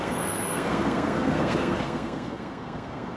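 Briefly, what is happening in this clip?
Outdoor traffic noise: a steady hum.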